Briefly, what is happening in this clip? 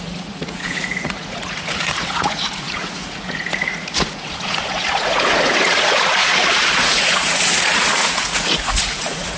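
Muddy water trickling and running along a narrow concrete irrigation ditch, with louder swells of splashing as leaves and mud are raked out.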